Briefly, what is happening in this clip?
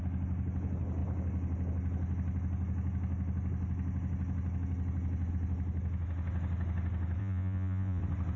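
Fishing boat's engine running steadily under way, a loud low drone.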